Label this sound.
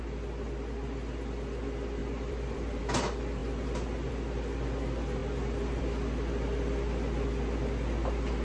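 metal tapping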